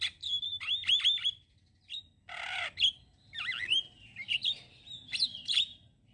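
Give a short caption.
Male Javan myna chattering and singing: fast runs of clicks, sweeping whistles and harsh squawky notes, broken by a few short pauses.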